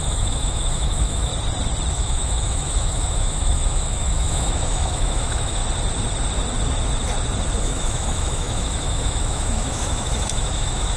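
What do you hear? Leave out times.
Steady outdoor night ambience: a low rumble under a constant high-pitched ringing, like a thin insect chorus.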